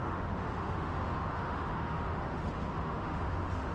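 Steady wind noise on the microphone, a low rumble with a hiss over it, while a magnet-fishing rope is hauled in hand over hand.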